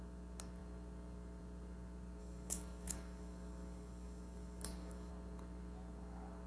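A few sharp clicks and snaps of cooked crab-leg shell being cracked and picked apart by hand, the loudest about three seconds in, over a steady low hum.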